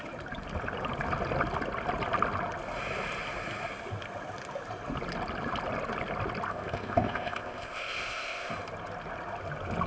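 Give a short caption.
Scuba diver's regulator breathing heard underwater.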